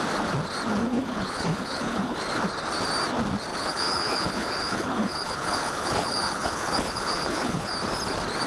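Electric motor and propeller of an AXN foam RC plane heard from its onboard camera in flight: a steady high whine that wavers slightly with the throttle, over loud wind rush on the microphone.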